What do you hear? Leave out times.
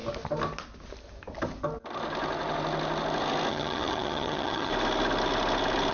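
Bernina 570 QE sewing machine stitching a steady seam through fabric and foundation paper.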